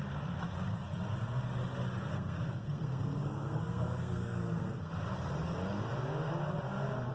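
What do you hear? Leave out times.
Several demolition derby cars' engines running loud, revving up and down over and over across a heavy steady drone.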